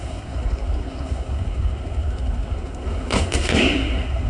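An arrow shot from a recurve bow: a quick run of sharp clicks about two-thirds of the way in, ending in one loud snap with a brief fading tail.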